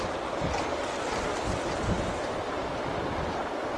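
Steady rumble of a CSX manifest freight train's cars rolling past, with wind buffeting the microphone.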